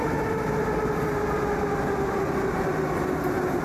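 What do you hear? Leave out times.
Moscow metro train heard from inside the car, running through a tunnel with a loud, steady rumble of wheels and running gear.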